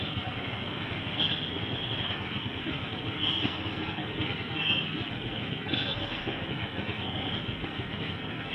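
Steady running of a moving auto-rickshaw heard from its open-sided passenger seat: the small engine and the rattle of the body and road noise, with no let-up.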